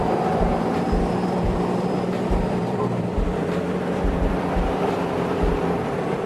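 Cummins turbodiesel with compound turbos running as the truck drives, heard from inside the cab: a steady drone under a low, uneven throbbing.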